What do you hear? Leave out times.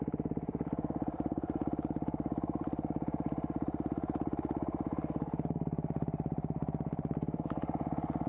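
Enduro motorcycle engine running steadily under way, its pitch drifting a little.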